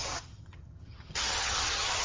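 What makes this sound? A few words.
spray bottle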